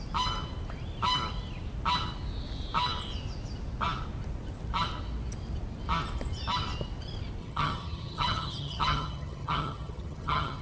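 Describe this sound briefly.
Waterfowl calling.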